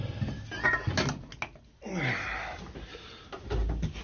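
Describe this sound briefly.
Scattered knocks and clunks of someone climbing about the steel cab and hood of a road grader, with a few short grunts or muttered sounds between them.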